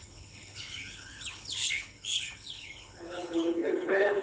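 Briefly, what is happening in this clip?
Birds chirping with quick, sweeping high calls and a short wavering whistle.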